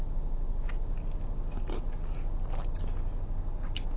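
A person sipping broth from a plastic spoon and tasting it, with a few faint mouth clicks about a second apart, over a steady low rumble in the car cabin.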